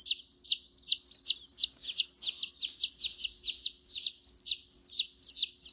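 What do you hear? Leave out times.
A brood of quail chicks peeping.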